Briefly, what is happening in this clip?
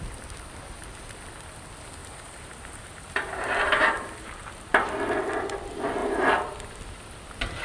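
Metal spatula scraping and tapping on the steel top of a Blackstone griddle as it cuts apart fried eggs.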